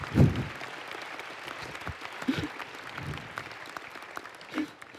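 Congregation applauding, with a few voices calling out; the clapping dies away near the end.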